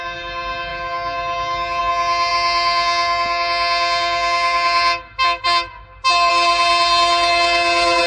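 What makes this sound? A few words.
train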